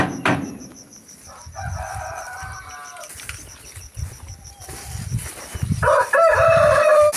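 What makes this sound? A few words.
rooster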